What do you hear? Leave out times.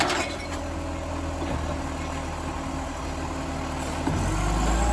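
Garbage truck's diesel engine running during a kerbside bin pickup.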